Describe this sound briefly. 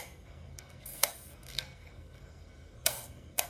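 Partly disassembled Canon Demi EE17's shutter mechanism being charged and tripped by hand: about a dozen sharp metallic clicks at irregular intervals.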